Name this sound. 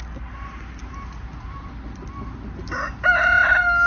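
rooster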